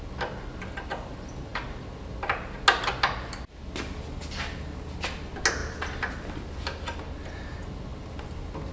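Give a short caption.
Scattered metal clicks and taps of hand tools working loose a drum-era truck's front brake caliper and brake hose.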